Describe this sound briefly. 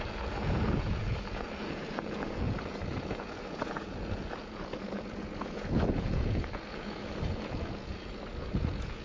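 Wind buffeting the microphone over the crunch and rattle of mountain bike tyres rolling on loose gravel and rock, with scattered knocks.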